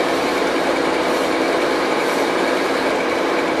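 Steady mechanical hum with several held tones over an even hiss, typical of the water pump that drives the current through a cold-water immersion tank.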